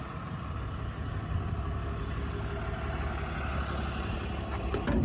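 Steady low rumble of the truck's 6.7 Cummins diesel idling. Near the end, two sharp clacks about half a second apart as a service-body compartment's paddle latch is released and the door pulled open.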